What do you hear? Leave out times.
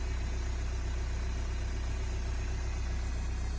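Skid loader engine running steadily, supplying hydraulic oil to a machine that is slowly turning a hydraulic cylinder's barrel.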